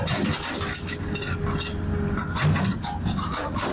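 Hitachi hydraulic excavator working: its diesel engine running under load, with frequent knocks and clatter of rock and soil, and a steady whine through the first half.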